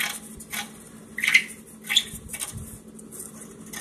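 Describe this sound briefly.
Hand tools and a steel bolt clinking and clicking irregularly against the strut and steering knuckle as the bottom strut bolt is loosened and worked out, over a faint steady hum.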